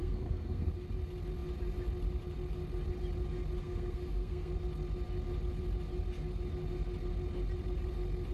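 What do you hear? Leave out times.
Jet airliner cabin noise while taxiing: the engines and cabin air give a steady low rumble with a constant hum over it, heard from inside the cabin.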